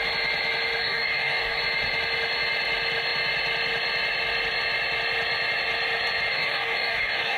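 MTH HO-scale SD70ACE model locomotive rolling slowly, its onboard sound system playing a steady diesel engine sound through a small speaker, with the model's motor whirring underneath.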